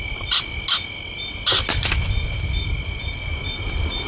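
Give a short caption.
Night insects, crickets, trilling steadily on several high pitches, one of them pulsing evenly.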